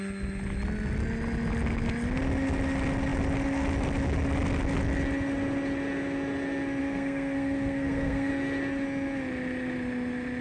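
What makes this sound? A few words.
RC airplane motor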